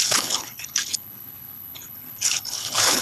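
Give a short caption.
Footsteps crunching through dry fallen leaves and low plants on a forest floor, in uneven bursts with short pauses between them.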